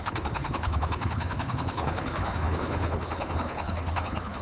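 Spirit Box radio scanner sweeping through stations: choppy bursts of radio static at about eight a second. The bursts weaken in the middle under a low hum.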